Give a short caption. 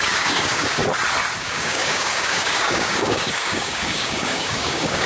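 Wind buffeting the microphone while the person holding it slides down a ski run, over a steady hiss of snow scraping underneath.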